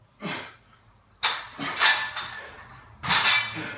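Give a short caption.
Loaded steel barbell with iron plates clanking as it is lowered from overhead and set down and handled on the floor.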